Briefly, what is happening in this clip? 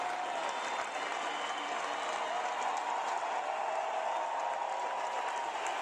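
A large stadium crowd applauding and cheering steadily at the close of the national anthem.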